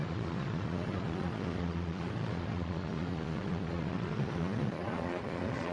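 Steady background din of a busy outdoor market, with a few short sharp clicks near the end.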